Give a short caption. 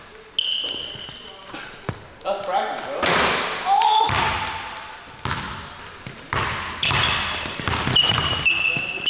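Basketball bouncing again and again on a hardwood court, irregularly, with short high-pitched sneaker squeaks on the wooden floor in between.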